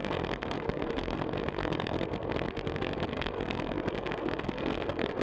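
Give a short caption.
Steady wind buffeting and road noise on a GoPro camera mounted low on a moving road bicycle.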